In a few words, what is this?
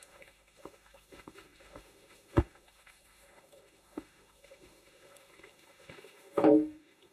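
knocking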